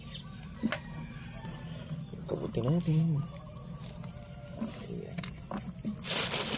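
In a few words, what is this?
plastic sheet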